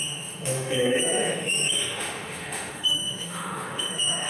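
Chalk writing on a blackboard: scraping strokes with several short, high-pitched squeaks as the chalk drags.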